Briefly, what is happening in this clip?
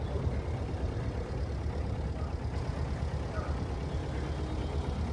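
Vehicle engines idling close by in stopped city traffic, a steady low rumble.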